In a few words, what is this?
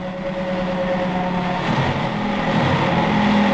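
car engine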